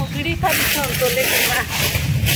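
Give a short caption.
Leafy cut branches and dry fallen leaves rustling and crackling as they are handled, in short irregular bursts.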